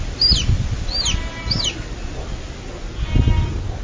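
Newly hatched chick peeping: four high, falling chirps about half a second apart, then a low thump near the end.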